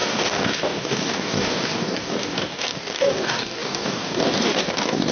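Hot oil crackling and spitting around a brick pastry as it fries, a steady sizzle with many irregular small pops and clicks.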